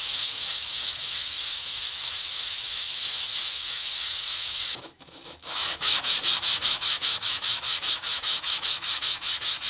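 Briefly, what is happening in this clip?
Steel plane blade being sharpened by hand on lubricated fine-grit sandpaper, a continuous gritty scraping of rapid back-and-forth strokes.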